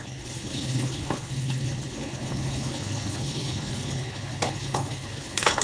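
Light clicks and taps of a pressure-cooker lid and screwdriver being handled during handle repair: a few scattered knocks, with a small cluster near the end, over a steady low hum.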